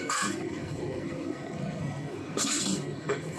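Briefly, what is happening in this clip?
Stainless steel cookware clinking.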